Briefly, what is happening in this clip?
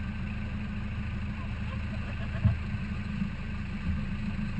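4x4 vehicle driving off road: a steady low rumble of engine and running gear.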